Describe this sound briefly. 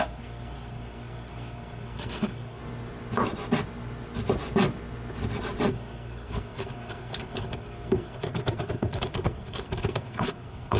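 Cleaver chopping frozen mixed vegetables, and later diced ham, on a wooden cutting board: quick runs of knife knocks on the board.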